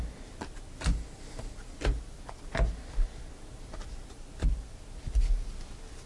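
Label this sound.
trading cards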